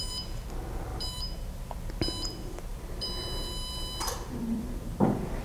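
Sole F89 treadmill console beeping its start countdown: three short high beeps about a second apart, then one longer beep, before the belt starts. A soft thump follows near the end.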